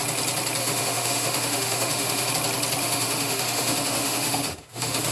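Electric sewing machine running steadily as it stitches fabric, stopping briefly about four and a half seconds in and starting again.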